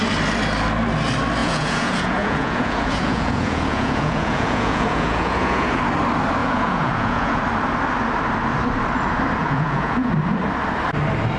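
Old Ikarus city buses' diesel engines running as the buses move along the street, with steady road traffic noise. Near the end a steady low hum comes in.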